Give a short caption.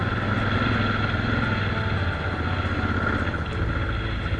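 Adventure motorcycle engine running steadily while riding a gravel dirt track, heard from the rider's camera.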